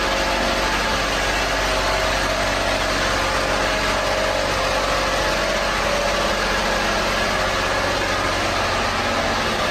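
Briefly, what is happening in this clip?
1998 Honda Acty kei truck's small three-cylinder engine idling steadily, under an even hiss.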